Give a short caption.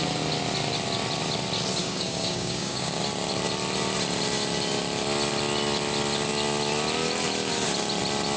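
Brush cutter engine running steadily while cutting thick grass, its pitch briefly rising and dipping a few times as the blade works through the growth.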